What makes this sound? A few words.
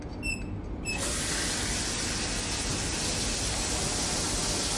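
shower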